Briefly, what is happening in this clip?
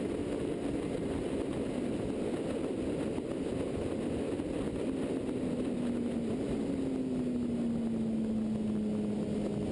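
Car driving at highway speed: a steady engine drone over road and wind noise.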